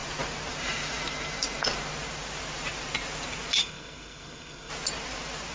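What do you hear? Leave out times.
Small plastic LEGO bricks clicking as they are handled and pressed together: about eight faint, sharp clicks, some single and some in quick pairs.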